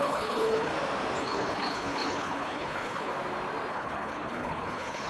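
Steady outdoor background noise, with three faint, short high bird chirps about one and a half to two seconds in.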